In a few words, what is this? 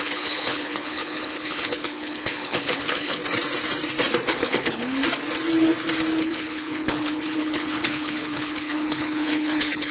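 blender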